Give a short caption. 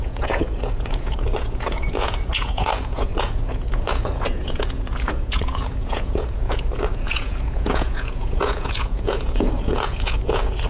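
Close-up crunching and chewing of crispy lechon kawali (deep-fried pork belly).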